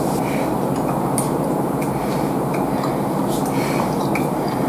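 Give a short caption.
Small clicks of a metal spoon against a bowl and soft wet chewing sounds of a person eating, over a steady background noise.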